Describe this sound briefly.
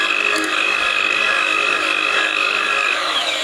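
Electric hand mixer beating sponge-cake batter in a glass bowl.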